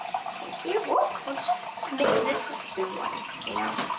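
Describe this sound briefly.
Kitchen faucet running steadily, its stream splashing into and over a plastic cup being rinsed in a sink of soapy water.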